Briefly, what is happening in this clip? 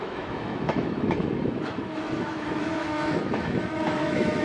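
WDP4D diesel locomotive and its passenger coaches rolling past, the wheels clattering over the rail joints as the train slows to a stop.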